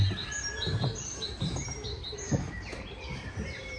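Songbirds chirping and singing, many short high notes overlapping, with a few brief low thuds breaking in.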